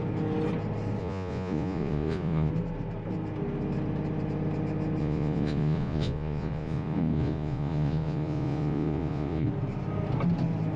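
Telehandler diesel engine running as it works a dung bucket scraping up muck, its note rising and falling a few times, with a few sharp knocks.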